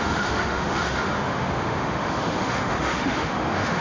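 Harsh bird calls, short caws repeated several times over steady outdoor background noise.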